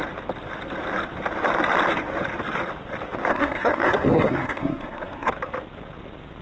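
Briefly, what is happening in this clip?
Gusts of wind buffeting the deck-mounted microphone of a radio-controlled yacht, in several surges, with clicks and rattles from the rigging as the boom swings across the deck and back.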